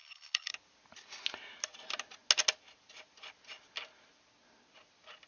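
Scattered small plastic clicks and taps from drone propellers and motor parts being handled and fitted, with a quick cluster of sharper clicks about two and a half seconds in.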